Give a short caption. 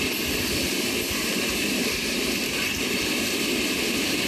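Hydraulic power unit of a mini alligator metal shear running steadily, a constant machine drone with no distinct cutting strokes standing out.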